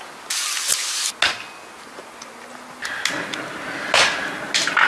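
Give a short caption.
Hatchet chopping a small log into kindling.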